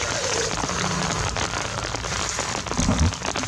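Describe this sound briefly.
Rain falling steadily on shallow flood water, a constant hiss of fine drops.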